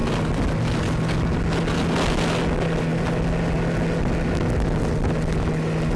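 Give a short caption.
Snowmobile engine running at a steady speed while towing a sled, heard from the sled on the tow ropes behind it, with wind rushing over the microphone.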